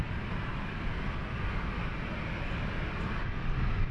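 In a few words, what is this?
jet airliner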